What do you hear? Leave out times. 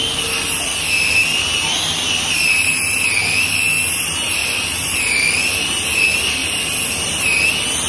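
Electric angle grinder fitted with a sanding disc, running while sanding a hardwood surface: a high motor whine that wavers up and down in pitch as the disc is pressed onto the wood and eased off, over the scratchy hiss of the abrasive.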